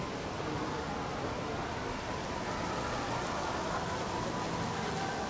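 Steady rush and splash of a plaza fountain's water jets, with a murmur of people's voices under it.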